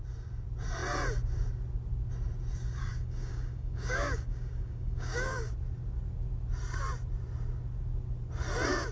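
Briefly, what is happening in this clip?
A man's wheezing, gasping breaths acting out an asthmatic struggle for air.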